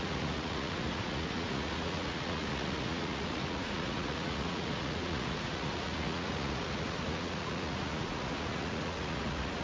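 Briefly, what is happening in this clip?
Steady, loud rush of a fast-flowing stream.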